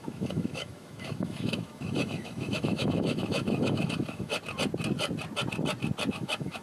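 Bow saw cutting through a green bamboo pole: rasping back-and-forth strokes, scattered at first, then quick and regular from about one and a half seconds in, stopping about a second before the end.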